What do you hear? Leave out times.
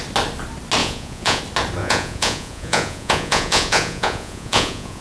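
Chalk on a chalkboard writing out an equation.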